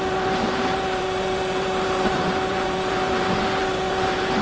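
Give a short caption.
Electric motor and pusher propeller of an AXN Floater Jet RC plane whining steadily in flight, heard from its onboard camera over a steady hiss.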